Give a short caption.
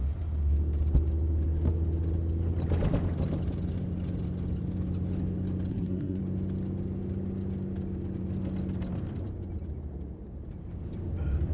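MAN LE280B 4x4 truck's diesel engine running under way.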